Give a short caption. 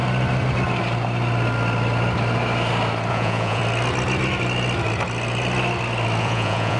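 New Holland L775 skid steer's engine running steadily as the machine is driven and its loader worked, with a wavering whine above the engine note.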